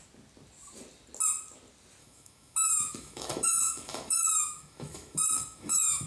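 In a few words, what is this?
squeaky toy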